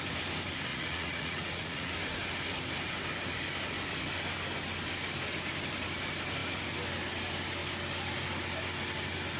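Paddlewheel steamboat's horizontal steam engine running: a loud, steady mechanical din, a constant low hum under an even hiss, with no separate strokes standing out.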